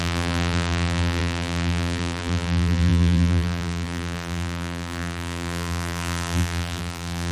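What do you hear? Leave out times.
Road traffic on a wet road in steady rain: cars, motorbikes and a small truck pass one after another, their tyres hissing on the wet asphalt over their running engines, under a constant rain hiss.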